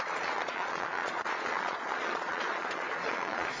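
Audience applause in a hall: many hands clapping in a steady, even patter that stops abruptly just before the end.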